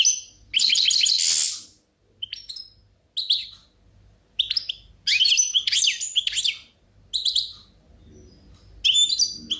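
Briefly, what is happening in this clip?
European goldfinch singing.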